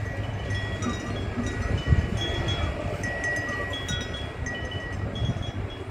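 Metal wind chimes ringing in the breeze: several clear notes struck at irregular moments, each ringing on briefly, over a low rumble of wind on the microphone. A dull thump about two seconds in.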